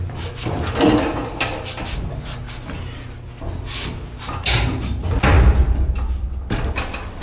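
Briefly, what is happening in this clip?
Irregular knocks and clanks of heavy steel hatch and door fittings and ladder rungs being handled, some sharp and loud, over a low rumble.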